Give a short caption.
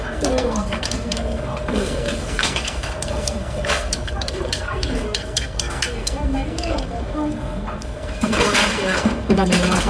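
Chopsticks stirring and mixing noodles in a ceramic bowl, with many small clicks and scrapes of the sticks against the bowl, over restaurant background chatter.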